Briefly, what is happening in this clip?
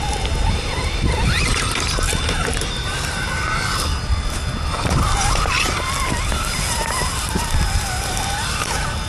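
Radio-controlled Element RC Gatekeeper scale rock crawler's electric motor and gearbox whining, rising and falling in pitch with the throttle as it climbs. Scattered knocks.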